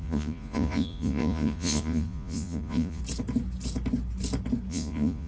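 Quart-size hand pump being stroked to push automatic transmission fluid up into a transmission's fill hole: its plunger clicks and squeaks about two to three times a second, with one short falling squeak about a second in, over a steady low hum.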